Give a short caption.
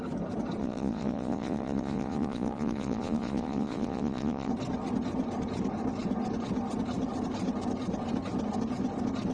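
Expanded metal mesh machine running steadily: its press strokes rapidly as it slits and stretches sheet metal into diamond mesh. The strokes make an even, fast clatter over a steady low hum.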